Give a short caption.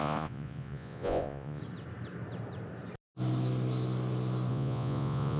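Road traffic in a few short cuts: vehicles passing on a busy road.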